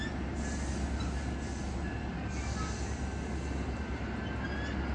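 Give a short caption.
Exo commuter train's bilevel coaches rolling past: a steady rumble of wheels on rail with high-pitched wheel squeal coming and going.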